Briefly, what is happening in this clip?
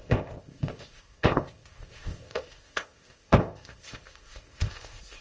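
Irregular thunks and knocks, about a dozen of them, as split coconut halves and a plastic basin are handled and set down beside a wooden coconut-grating stool.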